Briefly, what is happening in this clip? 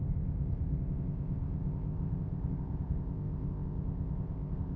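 VW Golf GTD's 2.0 TDI four-cylinder diesel on the move: a steady low drone of engine and tyre rumble.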